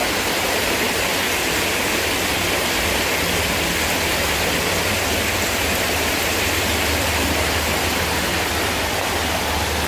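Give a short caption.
Shallow rocky creek running over stones in a steady rush of water.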